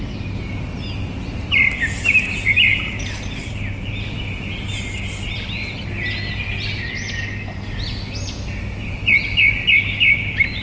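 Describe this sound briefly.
Small birds chirping in four short bursts of quick, high chirps, over a steady low hum.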